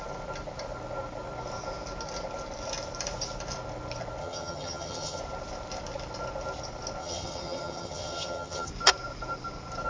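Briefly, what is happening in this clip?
Steady mechanical hum with scattered faint clicks and ticks as cockatiels pick with their beaks at knotted string and the wooden perches.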